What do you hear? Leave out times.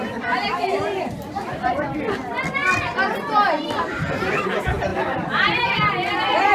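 Crowd chatter: many adults and children talking and calling out at once in a large room, without a pause.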